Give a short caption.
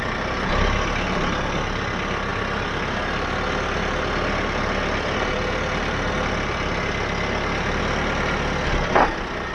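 TYM 574 tractor's diesel engine running steadily while its front loader lifts a roof truss. The hum jumps abruptly in level and tone a few times, with a few sharp knocks.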